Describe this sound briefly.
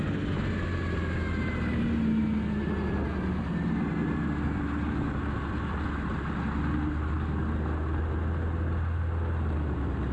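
Yamaha four-stroke snowmobile engine running.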